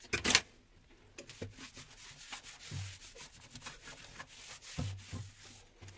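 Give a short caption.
A cloth rubbed by hand over glazed ceramic wall tiles: a soft, continuous wiping rub with a few light knocks.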